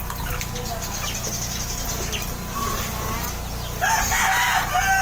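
A rooster crowing once near the end, a rough call that ends in a held note.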